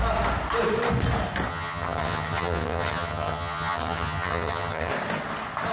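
Table tennis balls being fed and struck back with a paddle in a multiball drill: sharp plastic clicks of ball on paddle and table, a steady run of about two a second.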